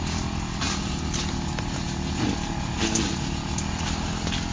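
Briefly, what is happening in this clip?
A steady low, engine-like drone in the background, with scattered light crackles and clicks as the papery comb of a wild wasp nest is handled and the larvae picked out.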